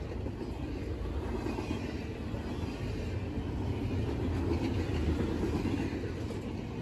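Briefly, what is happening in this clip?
CSX intermodal freight train passing at speed: a steady loud rumble and clatter of steel wheels on the rails as the trailer- and container-laden cars go by.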